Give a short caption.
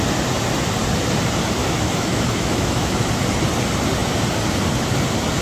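Steady, unbroken rushing roar of the Tincha waterfall in full flood, swollen by days of heavy rain.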